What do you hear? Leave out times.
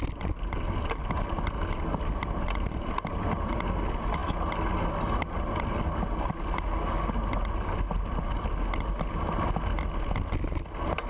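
Wind rushing over the microphone of a handlebar-mounted camera on a moving bicycle, a steady rumbling noise mixed with street traffic, with frequent small knocks and rattles from the road surface.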